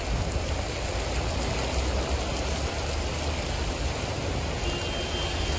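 Heavy rain pouring down on a flooded street: a steady hiss of rain and running water over a low rumble.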